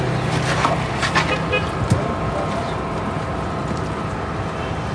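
A few sharp clinks of steel dishes in the first two seconds, over a steady low hum of busy street and kitchen background with voices.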